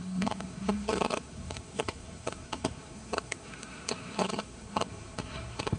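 Small irregular clicks and taps from fingers and fingernails handling iPhone 6 home button parts and the screen assembly, as the parts are worked loose.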